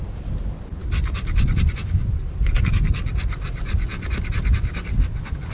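A dog panting rapidly close to the microphone, about eight to ten quick breaths a second, in two runs, over a low rumble of wind on the microphone.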